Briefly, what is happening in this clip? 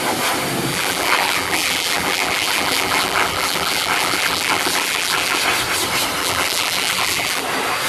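High-velocity dog dryer (waterblazer) blowing a steady hiss of air over a bobtail's coat. The rush of air wavers in strength, and a faint high tone runs under it.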